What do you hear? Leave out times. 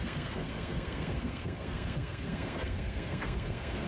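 Passenger train running along the track, heard from on board: a steady low rumble from the wheels and running gear, with scattered clicks as the wheels pass over rail joints.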